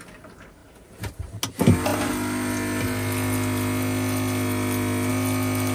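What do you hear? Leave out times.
Water running from the faucet into a pot of lentils, with the camper's small electric water pump humming steadily as it runs.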